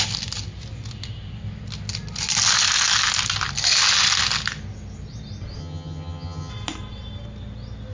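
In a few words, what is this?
pouring candy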